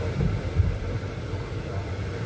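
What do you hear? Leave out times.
Steady low rumble of a car driving, heard from inside the cabin.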